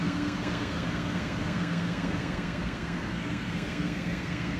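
Steady mechanical hum: a constant noisy hiss with two steady low tones, unchanging throughout.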